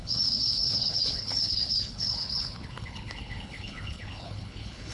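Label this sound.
ambient sound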